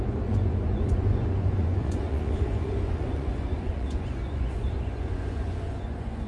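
A few sharp snips of grooming scissors cutting a poodle's curly coat, heard over a steady low rumble.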